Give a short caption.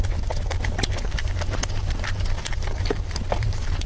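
Close-miked mouth sounds of someone eating soft mousse cake: a quick run of wet smacks and clicks.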